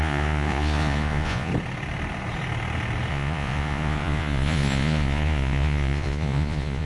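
Steady rumble of engine and road noise heard from inside a moving vehicle at highway speed, easing off near the end.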